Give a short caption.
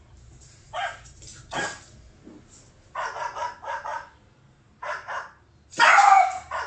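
Dogs barking over and over, short barks mixed with some longer drawn-out calls.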